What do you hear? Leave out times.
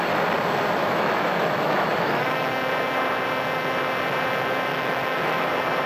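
Electric motor and propeller of a Sky Surfer RC foam glider running in flight, a steady whine over a rush of wind on the onboard microphone.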